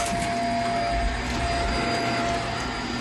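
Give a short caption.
Vacuum cleaner running with a steady whine, its floor head pushed back and forth over carpet with the brushroll mostly off, while scattered debris crackles and clicks as it is sucked up.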